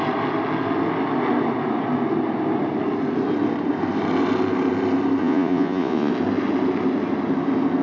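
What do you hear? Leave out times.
A field of modified stock race cars running laps on an oval track, their engines making a continuous loud drone that swells several times as cars pass.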